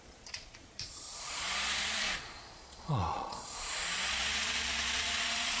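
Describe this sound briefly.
Small high-speed DC motor (Circuit Cubes High Speed Motor Cube) spinning a little plastic propeller, after a few light plastic clicks as the cubes are snapped together.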